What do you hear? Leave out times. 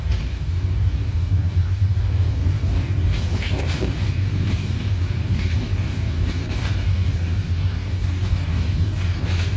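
Tram running along the track with a steady low rumble and scattered sharp clicks from the wheels over the rails.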